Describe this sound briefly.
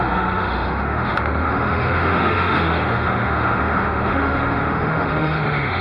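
Go-kart engine running hard, heard from on board, its pitch rising and falling over and over as the throttle opens and closes through the corners.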